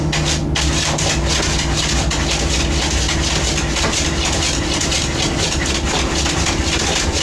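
A dog digging and scratching at a surface: a fast, continuous run of short scratches with a steady low hum underneath.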